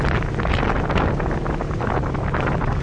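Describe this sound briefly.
Engine of an open side-by-side off-road vehicle running steadily as it drives along a dirt track, with wind noise on the microphone.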